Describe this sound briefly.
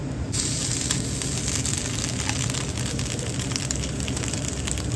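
Slices of luncheon meat sizzling on a hot non-stick grill plate over a canister gas stove, with fine crackling spatter.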